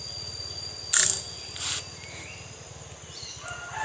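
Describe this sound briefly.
Animal calls.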